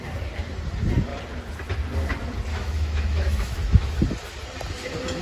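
Low rumble of a steam locomotive and train drawing slowly towards the station platform, with a single sharp knock a little past the middle and people talking quietly nearby.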